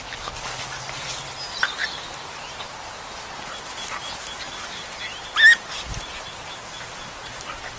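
Glen of Imaal Terrier puppy giving one short, high-pitched squeak just before five and a half seconds in, with a fainter squeak about one and a half seconds in, while the puppies play-wrestle with their mother.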